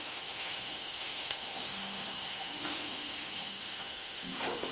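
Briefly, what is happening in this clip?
Hamburger patties and hot dogs sizzling on a grill over an open fire, a steady hiss with a few faint clicks.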